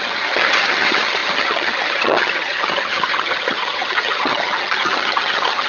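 Small forest stream running and trickling over rocks, a steady rushing hiss. Scattered light clicks through it, with a louder knock about two seconds in.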